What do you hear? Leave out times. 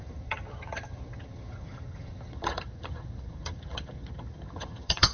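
Scattered light clicks and taps of hoses and metal parts being handled in a side-by-side's engine bay as a throttle body is fitted.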